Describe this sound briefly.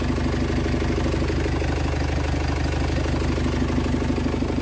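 Iveco Eurocargo truck engine idling steadily, heard up close in the open engine bay under the tilted cab.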